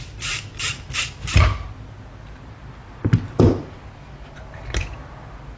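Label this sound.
screwdriver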